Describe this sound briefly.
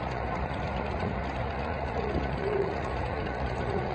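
HO scale model freight cars rolling past on the track: a steady mechanical rumble and clatter of small metal wheels on rail.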